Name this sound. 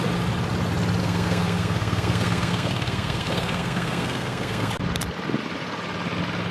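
engine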